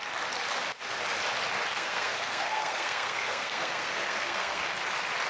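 Large audience clapping in a lecture hall, with a faint voice or two among it; the sound drops out briefly about a second in.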